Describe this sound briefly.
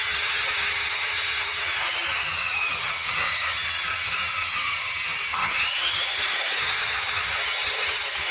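Corded circular saw, a Class A copy of a Makita, run with no load: the motor whines up to speed, is released and spins down.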